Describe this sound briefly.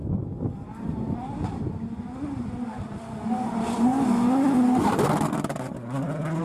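Ford Puma Rally1 car's turbocharged 1.6-litre four-cylinder engine driven hard on gravel.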